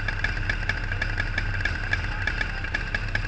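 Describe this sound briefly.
Two-stroke kart engine idling steadily, with an even, rapid pulse.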